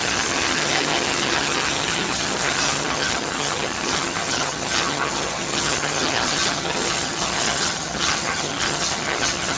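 A steam train hauled by SAR 620-class 4-6-2 locomotive 621, running with a steady heavy rumble. From about two seconds in, a regular sharp beat of roughly three a second comes through.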